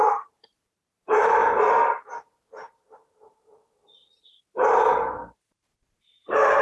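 A dog barking in four short runs, most of them two barks close together, with a few faint short yips between the second and third runs.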